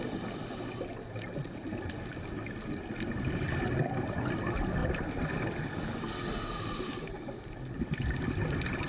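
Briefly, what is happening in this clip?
Scuba diver breathing through a regulator underwater.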